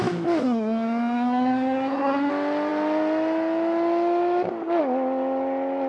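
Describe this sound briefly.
Porsche 718 GT4's 4.0-litre flat-six through a Soul Performance race exhaust, doing a launch control start with traction control off. The engine holds a steady note.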